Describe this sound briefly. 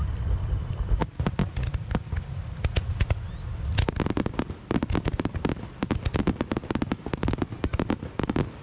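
Fireworks star mine: a rapid-fire barrage of many shells bursting at once, dense crackling bangs over a low rumble.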